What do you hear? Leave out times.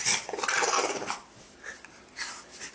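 A small flat-faced dog making cranky grumbling vocal noises while its head is being rubbed, in three rough bursts.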